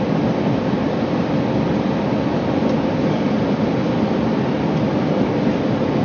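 Steady rumble and hiss of a GO Transit bilevel commuter coach running along the track, heard from inside the car, with a few faint high ticks now and then.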